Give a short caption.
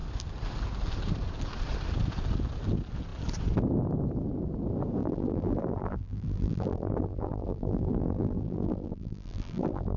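Strong wind buffeting the microphone in gusts, a rough, uneven rumbling rush.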